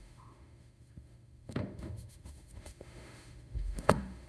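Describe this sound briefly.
A partly filled plastic water bottle being handled.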